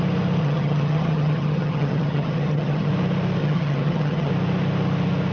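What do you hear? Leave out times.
A light floatplane's piston engine and propeller droning steadily in cruise, heard from inside the cabin.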